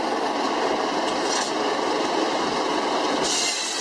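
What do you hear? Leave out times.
A shingle mill's circular saw running steadily, driven by a small steam engine.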